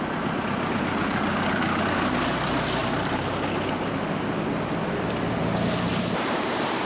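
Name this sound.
river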